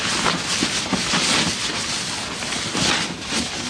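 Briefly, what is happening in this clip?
A rag wiping down a plastic fuel cell with cleaner: steady rubbing, broken by irregular knocks as the cell is handled on the sawhorses.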